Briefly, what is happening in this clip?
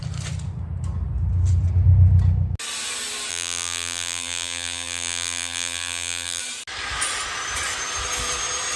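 An angle grinder cutting through 1/8-inch flat steel bar stock held in a bench vise, a loud, steady, hissing grind with a faint high whine.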